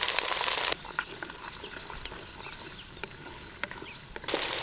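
Shallots and chillies frying in hot oil in a pan, a dense crackling sizzle. The sizzle drops out abruptly about a second in, leaving scattered crackles and faint chirping, then returns abruptly near the end.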